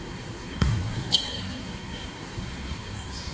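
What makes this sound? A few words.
volleyball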